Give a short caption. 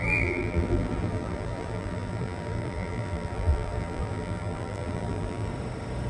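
Sydney Trains double-deck electric train standing at the platform, its equipment humming steadily with a constant whine.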